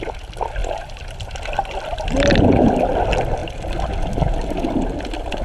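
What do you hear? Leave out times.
Sea water sloshing and gurgling against a camera going from the surface to underwater, muffled by the waterproof housing.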